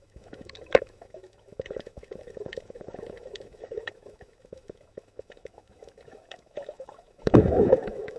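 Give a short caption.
Muffled water sound picked up by a camera underwater while snorkeling.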